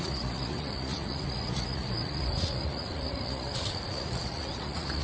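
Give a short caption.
A steady, high-pitched insect trill over a low rumble, with scattered short crunches of horses cropping grass.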